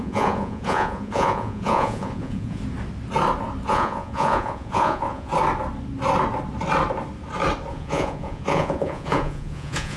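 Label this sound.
scissors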